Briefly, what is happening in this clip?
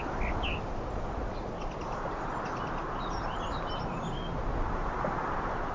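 Wind noise that swells in gusts several times, with small birds chirping and trilling on and off throughout.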